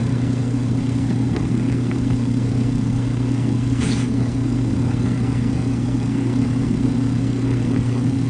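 A steady low hum with a higher overtone, with faint, brief scratches of a fine-tipped marker on drawing paper over it; the clearest scratch comes about three and a half seconds in.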